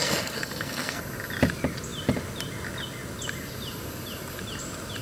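Two sharp knocks inside the canoe as the turtle is handled, the loudest sounds, then a bird repeating short falling notes about twice a second over a steady outdoor background.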